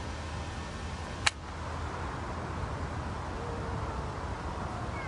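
Outdoor wind buffeting the microphone: a steady rushing noise with a low rumble, broken once by a single sharp click about one and a half seconds in.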